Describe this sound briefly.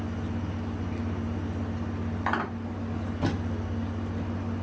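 Metal pans and a metal utensil clanking on a gas range as an omelet and fried rice are cooked, over a steady low kitchen hum. The clanks are scattered and sharp.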